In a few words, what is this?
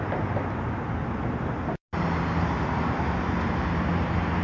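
road traffic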